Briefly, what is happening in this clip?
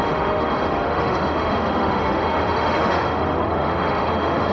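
Yamaha Ray ZR scooter on the move: a steady rush of wind and road noise with a low engine hum underneath.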